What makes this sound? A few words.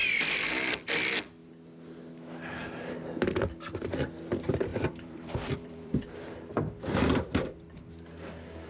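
power drill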